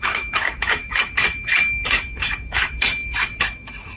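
Metal lightsaber emitter being screwed by hand onto the crossguard hilt's thread over a metal spacer washer: a run of light, even ticks, about three or four a second, over a faint steady high ring.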